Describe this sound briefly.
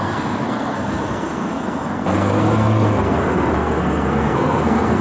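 Street ambience of road traffic going by, its character changing abruptly a few times as the recording is cut.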